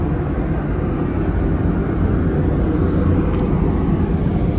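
Steady low rumble and hum of vehicle machinery and street traffic, with no break.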